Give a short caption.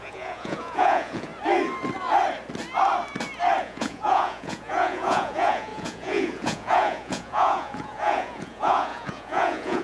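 A football team shouting a chant together in unison: many male voices in short, loud shouts repeated in a quick, rhythmic series.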